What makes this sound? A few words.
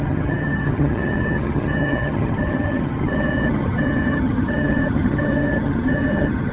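car warning chime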